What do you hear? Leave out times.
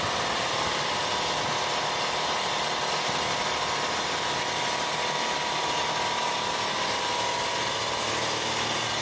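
DeWalt 60-gallon vertical stationary air compressor running steadily: its 3.7 hp electric motor drives the belt-driven, oil-lubricated pump, building pressure in the tank.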